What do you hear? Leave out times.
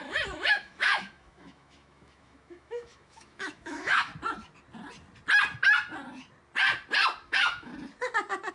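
Pomeranians barking in play: sharp, high barks in bursts of several.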